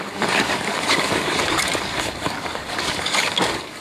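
Rustling and scraping of an Eberlestock Battleship backpack's heavy nylon fabric and webbing straps as it is handled and shifted, in uneven rushes with a few sharper knocks.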